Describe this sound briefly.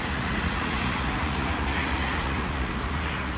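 Road traffic: a motor vehicle's engine running steadily close by, over general traffic noise.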